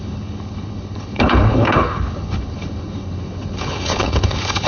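Two sharp knocks about half a second apart as the tubing fitting on the tank is handled, then about a second of hissing from a propane torch flame used to warm frozen sap tubing.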